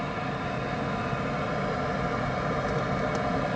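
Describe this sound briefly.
Gas furnace draft inducer motor running at speed after a call for heat, a steady hum with a whine, and a few faint ticks.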